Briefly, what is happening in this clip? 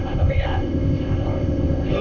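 Steady low rumble and hum inside a Vande Bharat Express coach as it rolls slowly past a crowded platform, with voices from the crowd.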